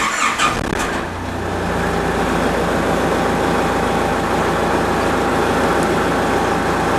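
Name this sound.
diesel engine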